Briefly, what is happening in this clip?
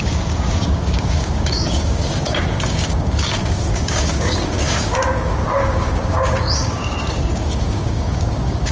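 Paper notes and small sticks rustling and crinkling as hands arrange them in a metal fire bowl, with scattered light taps and clicks.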